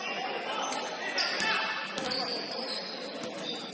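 Basketballs bouncing on a hardwood gym floor: a handful of scattered thuds echoing in a large hall, with voices in the background.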